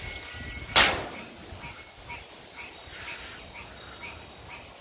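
Wind buffeting the microphone with a low rumble, a single sharp knock about a second in, then a bird chirping in short calls about twice a second.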